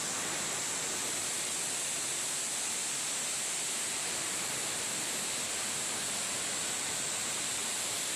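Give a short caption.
Swirling water fountain: a column of water pouring from a glass-and-steel bowl in the ceiling down into the pool below, a steady, even rush of falling, splashing water.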